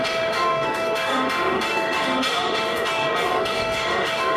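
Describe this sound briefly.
Church bells ringing a rapid, continuous repique, struck by clappers pulled on ropes, heard loud and close from inside the bell tower. Several bells ring at once, so the struck notes overlap into a dense wash of ringing.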